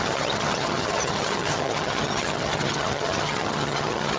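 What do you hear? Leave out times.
Steady outdoor ambience, an even rushing noise, with a few faint short bird chirps here and there.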